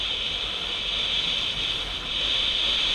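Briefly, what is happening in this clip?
Motorcycle riding heard from an onboard camera.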